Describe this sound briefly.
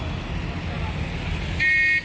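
Low, steady rumble of stalled highway traffic.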